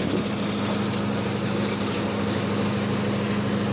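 Diesel engines of the cacilheiro ferry Seixalense running steadily under way, an even low drone with a steady hum, heard on board.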